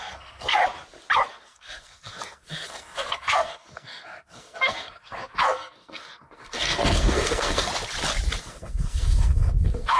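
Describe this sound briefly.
Two Staffordshire bull terriers playing rough over a basketball: short barks and other dog noises in quick irregular bursts, with water splashing in a paddling pool.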